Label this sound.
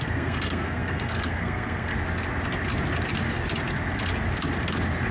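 wrench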